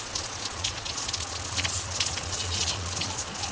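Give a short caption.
Hose spray falling like heavy rain on a rabbit-fur felt hat, a coat and wooden decking: a steady hiss of water with many sharp, separate drop ticks, over a low steady hum.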